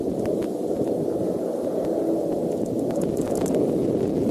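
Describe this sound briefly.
Steady low rushing noise picked up by the outdoor nest-cam microphone, with faint scattered ticks over it.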